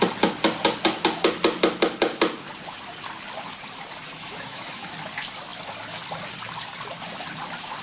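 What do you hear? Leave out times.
Garden fountain splashing steadily, water jets falling into a pond and a lion-head spout running into a basin.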